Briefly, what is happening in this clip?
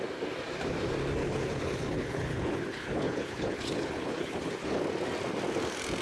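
Engine of a small single-engine propeller plane on approach, mixed with road traffic noise.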